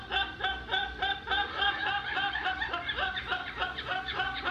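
A young man laughing uncontrollably in a rapid, unbroken run of short high-pitched bursts, about five a second.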